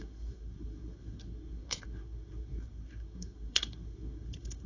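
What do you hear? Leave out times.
Sharp clicks and taps of small plastic containers being handled and twisted open.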